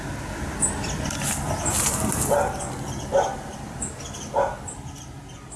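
A cat gives three short calls a second or so apart, amid brief rustling of leaves and twigs.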